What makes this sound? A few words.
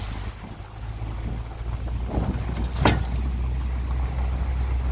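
vehicle tyres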